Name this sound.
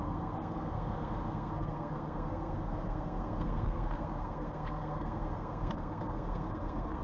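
car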